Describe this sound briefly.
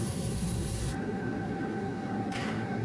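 Steady mechanical hum and hiss of workshop background noise, with a few faint clicks.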